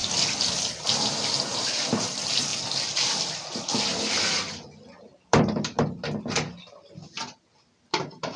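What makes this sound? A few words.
shower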